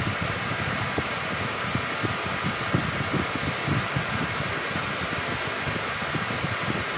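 Steady whir of a fan running, with a fluttering low rumble underneath and a few faint steady tones.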